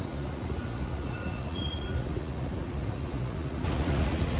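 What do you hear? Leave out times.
Metra bilevel commuter cars rolling past at speed: a steady rumble of steel wheels on rail.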